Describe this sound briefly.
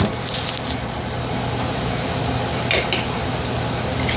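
Steady hum of a commercial kitchen exhaust hood fan.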